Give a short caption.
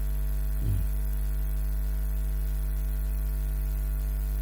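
Steady electrical mains hum: a constant low drone with many evenly spaced overtones.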